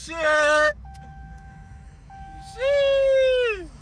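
A person's voice in two drawn-out, held calls, the second longer and falling in pitch at its end. A low steady rumble runs underneath, with a faint thin tone between the calls.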